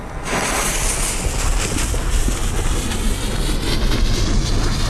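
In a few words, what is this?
firework rocket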